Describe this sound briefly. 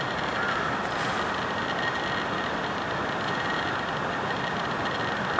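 Steady, even rushing outdoor noise.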